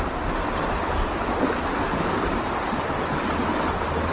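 Riffled trout stream flowing fast over a shallow, rocky bed: a steady rush of moving water.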